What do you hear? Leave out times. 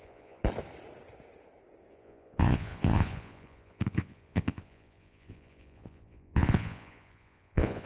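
A Raccoon Fireworks Cluster Bomb 40-shot firework cake firing shot after shot.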